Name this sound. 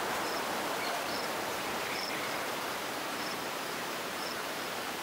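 cricket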